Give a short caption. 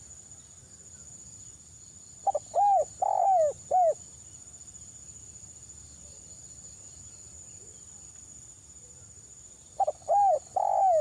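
Spotted dove (tekukur) cooing.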